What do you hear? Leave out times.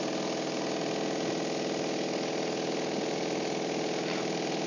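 A motor hums steadily with a mix of level tones.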